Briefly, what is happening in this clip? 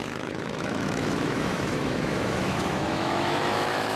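Motorcycles, mostly big cruiser and touring bikes, riding past in a steady stream, their engines swelling and fading as each group goes by.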